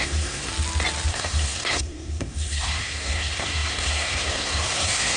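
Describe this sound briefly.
Pork intestine stir-frying in hot oil in a metal wok: a metal spatula scrapes and clacks against the wok over sizzling.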